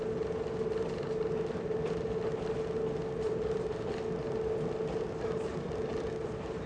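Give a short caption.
Nanbu Jūkan Railway Kiha 10 railbus running along the line, heard from the cab: a steady engine and drivetrain drone with a constant high hum, and a few faint clicks from the wheels on the track.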